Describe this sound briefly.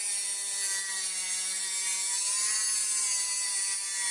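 Hand-held rotary tool with a small abrasive cut-off disc whining at full speed.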